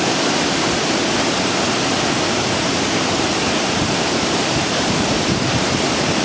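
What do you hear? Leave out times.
Steady rushing wind noise buffeting the microphone outdoors.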